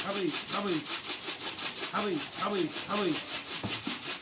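Domestic homing pigeons cooing, low arching calls repeated two or three times a second, over a fast even rasping rhythm of about seven strokes a second.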